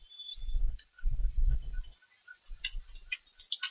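Computer keyboard keys tapped in quick irregular runs as a phone number is typed, giving short clicks with dull low thuds.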